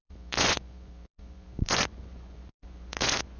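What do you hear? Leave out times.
Static from a blank stretch of videotape.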